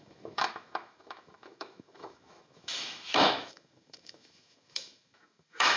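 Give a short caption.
A series of sharp knocks and clicks of hardware being handled on a workbench: a stainless steel bench dog knocking into a hole in an MFT worktop, and hose fittings clicking together.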